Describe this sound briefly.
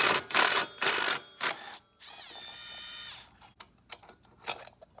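Metal hand tools clicking and ratcheting in several short bursts.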